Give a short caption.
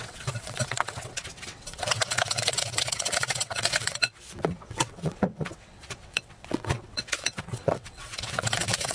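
Whisk beating thick egg-and-flour batter in a glass bowl: fast, steady clicking and scraping against the glass.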